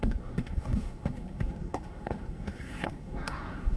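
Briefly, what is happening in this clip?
Wooden pestle pounding in a mortar.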